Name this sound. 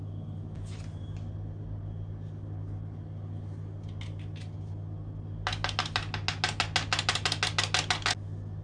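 mixing bowl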